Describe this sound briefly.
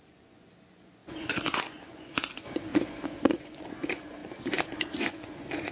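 Close-miked eating sounds: a person chewing, with many crisp crunching and clicking bites, while eating raw wild berries and liver curry with rice.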